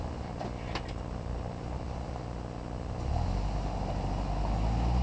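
Hummer H3 engine through its Magnaflow exhaust, running at low revs as the truck crawls off-road, then getting louder and revving up near the end as it pulls forward. A couple of faint clicks about a second in.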